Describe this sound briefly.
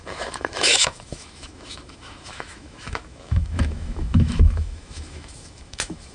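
Close-up handling of a cardboard lipstick kit box and its small lipstick tubes.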